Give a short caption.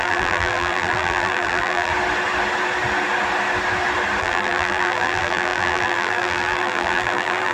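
A steady hum and hiss with one constant low tone running underneath, unchanging and with no distinct events.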